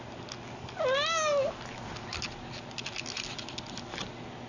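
A two-week-old Persian kitten gives one short, high mew about a second in, its pitch rising then falling. A few faint clicks and rustles follow.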